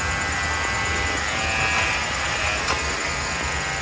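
Electric hair clippers running with a steady buzz as they cut a child's short hair.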